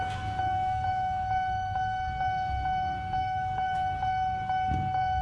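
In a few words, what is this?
crossing bell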